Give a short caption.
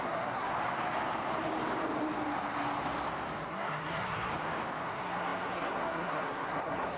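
Steady motorway traffic: tyre noise and the engines of heavy lorries and cars passing. The drone of a truck engine rises and fades as each lorry goes by.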